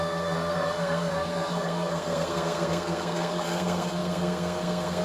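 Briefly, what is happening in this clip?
Tricopter's three electric motors and propellers buzzing in flight, heard close up from its onboard camera.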